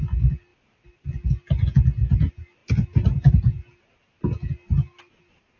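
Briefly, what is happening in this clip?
Typing on a computer keyboard: short runs of rapid keystrokes separated by brief pauses.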